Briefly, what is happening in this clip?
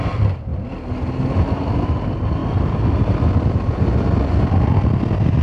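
BMW R1200GS motorcycle's flat-twin boxer engine running under way, heard from on board the bike.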